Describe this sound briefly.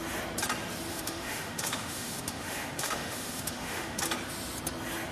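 Automatic face-mask folding machine running, its robot arm and feeders cycling.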